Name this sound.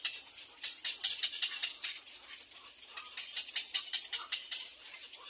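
animal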